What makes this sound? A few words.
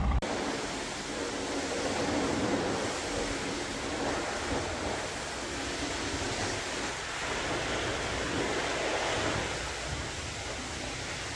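truck engine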